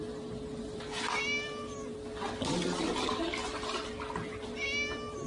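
A kitten meowing twice, about a second in and again near the end, with a splash of milk pouring from a tipped carton into a plastic tub between the meows, over a steady hum.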